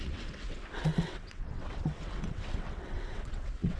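Wind rumbling on the microphone, with irregular footsteps on a grassy path.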